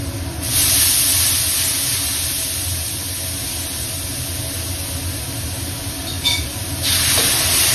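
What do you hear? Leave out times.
Okra stir-fry sizzling in a pan.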